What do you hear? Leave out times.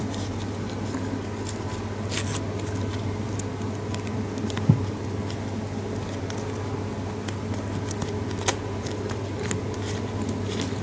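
A small foil gum wrapper being folded and creased between fingertips: faint scattered crinkles and clicks.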